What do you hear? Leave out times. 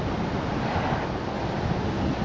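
Car driving at speed: a steady rush of tyre and wind noise.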